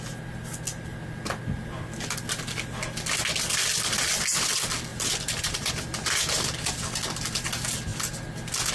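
Trading card packs and cards being handled: faint crinkling and quick clicking rustles, busiest about three to five seconds in, over a low steady hum.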